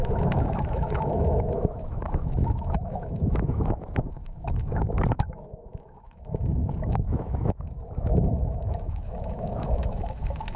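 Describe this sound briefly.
Underwater sound picked up by an action camera in its waterproof housing: a low muffled rumble of moving water with a wavering hum and scattered sharp clicks.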